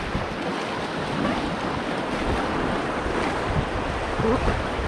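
Steady rushing of river rapids around a packraft running through them, with wind buffeting the microphone.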